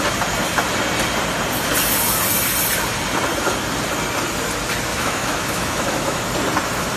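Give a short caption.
Steady mechanical hum and hiss of an automated multi-head soldering robot working in a factory.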